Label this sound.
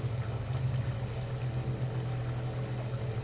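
electric hum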